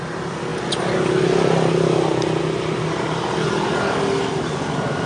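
Steady engine drone of a passing motor, swelling about a second in and easing off near the end, with a short high chirp about a second in.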